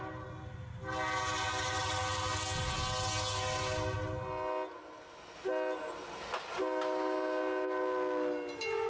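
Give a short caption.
Diesel locomotive's multi-tone air horn sounding a run of long blasts and one short one over a heavy low rumble as it pushes through deep snow.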